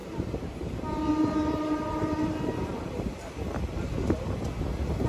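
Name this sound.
train horn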